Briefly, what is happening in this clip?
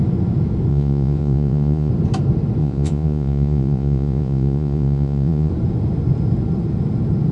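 Steady low rumble of a Boeing 777-200 in flight, heard from inside the passenger cabin: engine and airflow noise.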